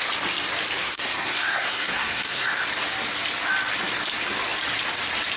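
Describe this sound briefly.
Heavy rain falling steadily on wet concrete paving: an even hiss with many scattered individual drop splashes.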